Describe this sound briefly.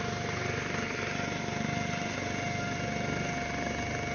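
Helicopter running on its helipad.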